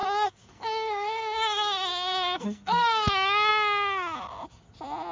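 Newborn baby crying: four wails, the middle two long and drawn out, the first and last short.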